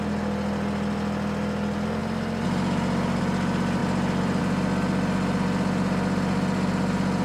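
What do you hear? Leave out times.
Kubota compact tractor's diesel engine running steadily while it brings a log to the mill on its front grapple.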